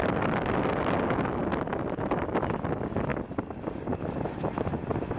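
CH-47J Chinook tandem-rotor helicopter flying low past: loud, steady rotor chop mixed with turbine noise, easing slightly in the second half.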